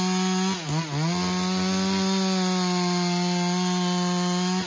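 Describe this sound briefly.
Stihl MS 382 two-stroke chainsaw at full throttle, ripping lengthwise along the grain of a red meranti log.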